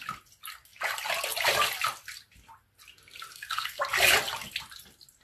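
Water running and splashing at a sink in three bursts, each about a second long: rinsing during a wet shave.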